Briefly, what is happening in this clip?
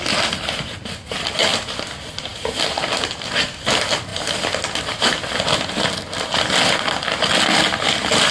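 Labrador tearing and crumpling paper gift wrapping with its mouth and paws: paper crinkling and crackling in irregular bursts.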